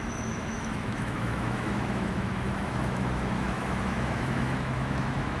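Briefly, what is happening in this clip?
Steady urban traffic rumble with a low engine drone.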